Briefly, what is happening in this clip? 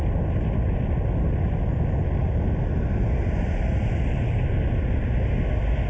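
Steady low rumble of a car driving along a mountain road, with engine, tyre and wind noise.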